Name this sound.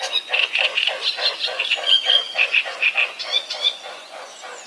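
animal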